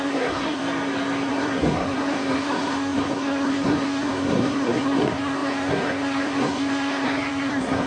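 Teddy-bear stuffing machine's blower running steadily, a constant hum under a rush of air, as stuffing is blown through the nozzle into a plush bear.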